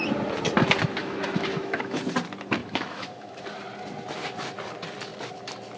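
Footsteps and scattered knocks of a person walking out through a doorway, loudest in the first three seconds, over a faint steady hum that fades away.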